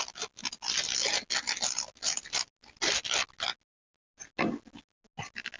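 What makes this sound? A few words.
plastic packaging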